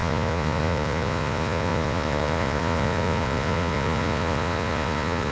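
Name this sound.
tractor engine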